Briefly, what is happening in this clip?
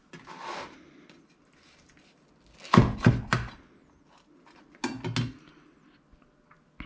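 A kitchen knife cutting a folded tortilla quesadilla on a plastic cutting board, the blade knocking on the board in short clusters of strokes. Between them come the softer clatter of the wedges and knife being set down on a plate and the counter, and quiet handling.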